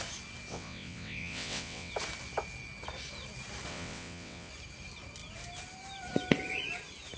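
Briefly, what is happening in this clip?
Courtship display of a pheasant in an aviary.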